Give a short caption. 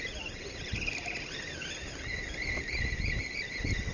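Spinning reel being cranked against a hooked Spanish mackerel, its gears giving a wavering whir, while wind gusts rumble on the microphone.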